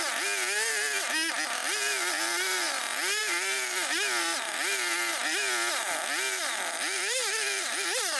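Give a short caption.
Two-stroke chainsaw cutting into a log.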